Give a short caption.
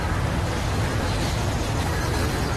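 Outdoor ambience: a steady low rumble with faint bird chirping.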